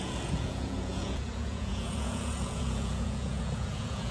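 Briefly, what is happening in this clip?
Steady road traffic.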